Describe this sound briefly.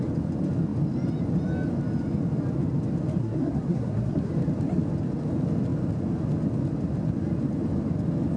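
Steady low rumble inside the cabin of an Airbus A330-200 taxiing, its engines running at low power.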